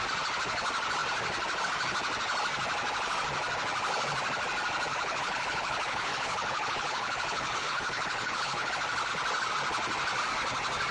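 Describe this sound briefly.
A large bank of horn loudspeakers on a sound-box rig blaring at full volume: a loud, unbroken blare, strongest in the upper middle and thin in the bass.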